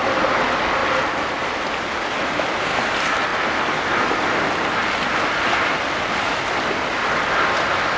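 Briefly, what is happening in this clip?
Steady wash of choppy sea water in a strait as a large container ship sails past.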